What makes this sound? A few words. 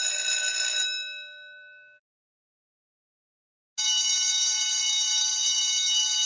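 bell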